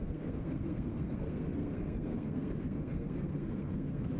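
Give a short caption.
Sport motorcycle cruising at a steady speed, its engine running at an even pitch under heavy wind rush on the helmet microphone.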